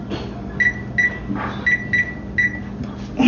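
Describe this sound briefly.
Electric oven's touchpad beeping as the cook time is keyed in: six short high beeps at uneven intervals, after a first entry went wrong.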